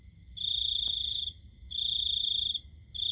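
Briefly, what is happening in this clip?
A cricket trilling.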